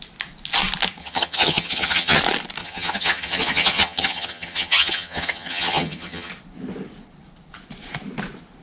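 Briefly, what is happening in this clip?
Foil booster-pack wrapper of trading cards being torn open and crinkled by hand.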